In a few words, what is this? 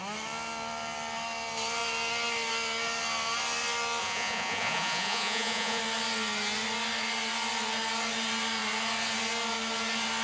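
chainsaw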